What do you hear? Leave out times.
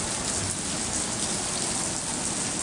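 Rain falling steadily on wet pavement, an even, constant hiss.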